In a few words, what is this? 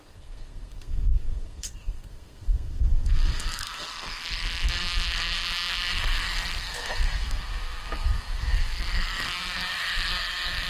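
hair clippers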